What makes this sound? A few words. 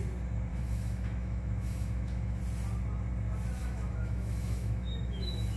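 songbird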